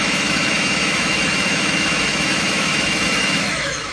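Food processor motor running on low speed, blending a thick mixture of melted mozzarella and cottage cheese, with a steady high whine over the churning. It is switched off near the end and winds down.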